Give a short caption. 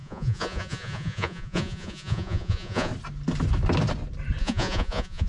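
Plastic dash panel of a John Deere Gator RSX being worked loose by hand: a series of sharp plastic clicks and knocks as its plastic hangers pop free, with plastic rubbing in between.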